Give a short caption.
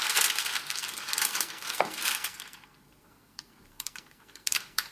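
Sheet of baking paper crinkling and rustling as it is handled, in several bursts with a few sharper crackles.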